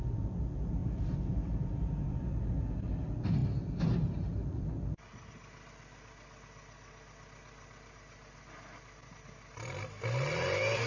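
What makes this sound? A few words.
tractor engine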